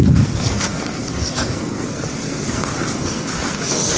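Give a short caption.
Footsteps of a person walking on packed snow at a steady pace.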